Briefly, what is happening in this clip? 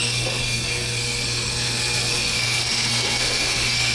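Blade mCX micro coaxial RC helicopter flying, its small electric motors and rotors giving a steady high whine that dips and rises slightly in pitch with the throttle.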